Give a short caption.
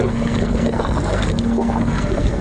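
Paddle strokes and splashes as an inflatable fishing packraft is paddled, with scattered small ticks and drips over a steady low hum.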